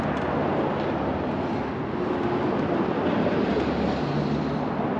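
Steady rumble of street traffic, with a faint engine hum in the middle.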